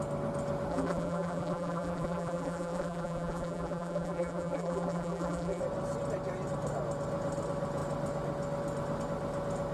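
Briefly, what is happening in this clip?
Fishing boat's engine running steadily underway, heard inside the wheelhouse: a constant low drone with a steady high whine over it, never changing in speed.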